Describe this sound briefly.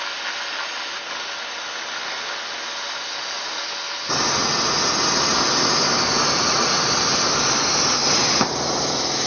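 CNC plasma torch cutting steel plate: a steady hiss.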